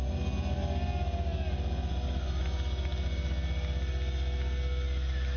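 A live metal band's amplified instruments holding a loud, low, distorted drone with a fast, even pulsing running through it.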